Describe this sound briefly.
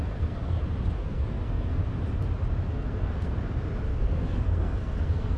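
Steady low outdoor rumble with wind buffeting the microphone, and a few faint high chirps now and then.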